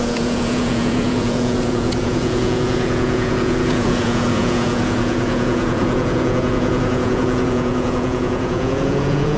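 Sewer jetter truck's engine and high-pressure water pump running steadily under load, its pitch rising about eight and a half seconds in as it speeds up.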